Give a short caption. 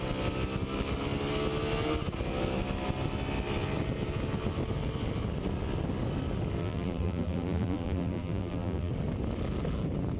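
Sport motorcycle at speed on a race track, heard from a camera mounted behind the windscreen: the engine runs hard under a steady rush of wind noise.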